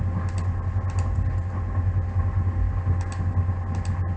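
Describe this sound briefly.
Steady low electrical hum with a few faint steady tones above it, and scattered soft computer-mouse clicks at irregular intervals as dialog settings are clicked and dragged.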